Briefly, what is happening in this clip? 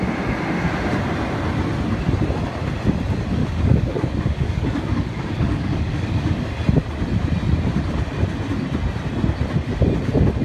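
EF66 electric locomotive running past close by.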